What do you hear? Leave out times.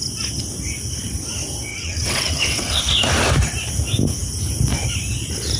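Soft footsteps on dry, loose garden soil.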